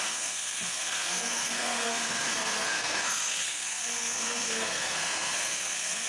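Small steam tank locomotive blowing steam from its open cylinder drain cocks, a steady hiss, with crowd voices faintly in the background.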